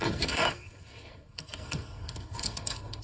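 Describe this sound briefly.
Irregular small plastic clicks and taps as the stiff, never-before-removed wire connector on a xenon HID headlight bulb is pressed and pried at with a screwdriver tip.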